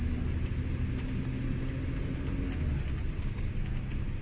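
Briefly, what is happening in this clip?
Bus engine and road rumble heard from inside the moving bus: a steady drone whose engine note drops in small steps a few times.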